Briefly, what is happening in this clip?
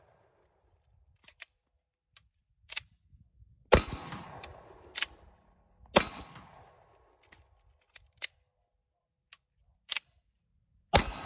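Glock 45 9mm pistol shots, about eight loud reports in three quick groups, each ringing out briefly. Between the groups come quieter clicks and handling noises as snap caps mixed into the magazines stop the pistol and it is cleared or reloaded.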